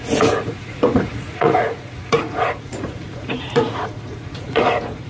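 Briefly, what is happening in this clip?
A wooden spoon stirring and scraping broccoli around a nonstick frying pan over a gas flame, making irregular scrapes and knocks over a faint sizzle.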